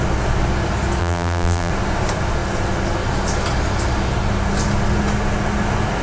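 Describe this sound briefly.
Interior ride noise of a city bus driving along.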